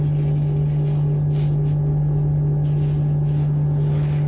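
A steady low electrical hum, with a few faint soft rustles as ground walnuts are spread along the baklava dough.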